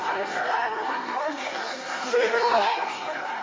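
Voices talking over one another in low, unclear chatter, off the microphones.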